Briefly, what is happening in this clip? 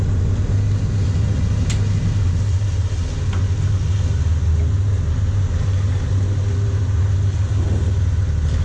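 Sportfishing boat's inboard engines running with a steady low rumble and a hiss of water and wind over it, with a few faint clicks.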